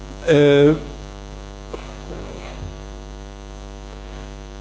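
Steady electrical mains hum on the lecture hall's microphone line, with one short voiced sound from the man at the microphone, a hesitation of under half a second, about half a second in.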